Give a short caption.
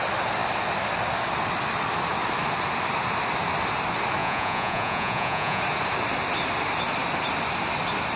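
Small alpine mountain stream rushing and splashing down a rocky channel, a steady even rush.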